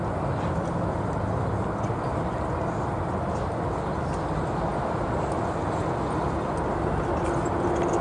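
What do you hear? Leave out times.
A pony pair trotting on arena sand, their hooves soft and drawing a carriage, over a steady outdoor noise.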